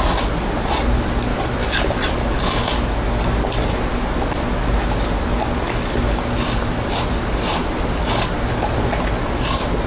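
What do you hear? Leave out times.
Cocker spaniel chewing slices of raw apple: irregular crisp crunches.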